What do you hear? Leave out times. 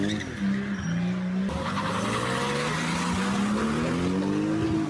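Car engine revving up and down again and again during a drift, with tyres squealing and skidding on asphalt.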